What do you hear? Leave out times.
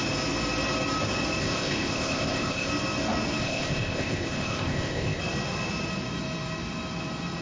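Steady running whine and rumble of a vehicle or machine, holding several fixed high tones over a low rumble.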